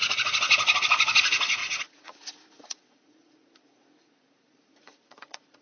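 Metal file rasping along the edge of a birch saw handle, a fast run of ticks whose pitch falls, stopping abruptly under two seconds in. Then a few light clicks and taps as the handle and tools are handled.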